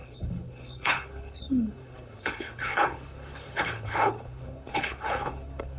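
Kitchen knife chopping on a plastic chopping board, dicing red pepper: a string of irregular sharp taps, about one or two a second.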